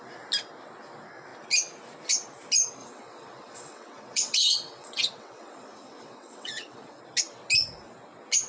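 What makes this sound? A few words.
lovebird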